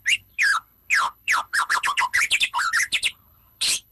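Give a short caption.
White-rumped shama (murai batu) singing.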